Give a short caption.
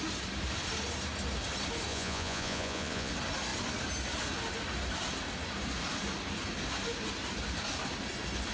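Empty coal hopper cars rolling past at a grade crossing, their wheels clacking steadily over the rail joints above a continuous low rumble.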